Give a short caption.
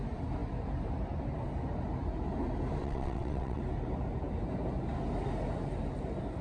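Budd R32 subway train pulling out of an underground station and running past.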